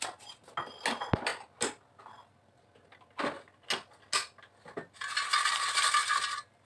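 Plastic clicks and knocks of an air fryer's basket being handled and pulled out, one sharp knock about a second and a half in the loudest. Then about a second and a half of rattling as the basket of cooked fries is moved, and a few more knocks near the end.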